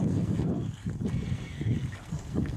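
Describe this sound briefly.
Loud wind buffeting the camera microphone, gusting irregularly.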